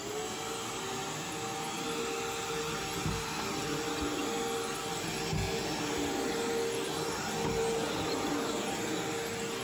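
Upright vacuum cleaner switched on, its motor spinning up in a moment and then running steadily as it is pushed over carpet. Three short knocks stand out over the hum along the way.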